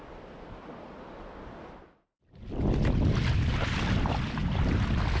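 Wind on the microphone and sea water around a kayak. The sound is a steady moderate hiss at first, then cuts out completely for a moment about two seconds in. After that it comes back much louder and rumbling, with heavy wind buffeting.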